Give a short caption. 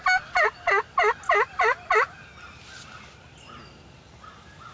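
A turkey hunter's mouth-blown call, used to make roosted birds answer.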